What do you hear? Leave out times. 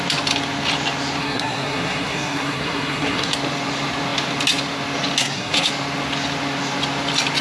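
Irregular small metallic clicks, taps and scrapes of a screwdriver and snap ring against a metal transmission clutch housing as the snap ring is worked into its groove by hand.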